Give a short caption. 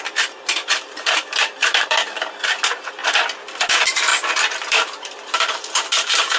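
Plastic casing and parts of a Trane wall-mounted air-conditioner indoor unit being handled and pulled apart by hand: irregular clicks, knocks and rattles throughout.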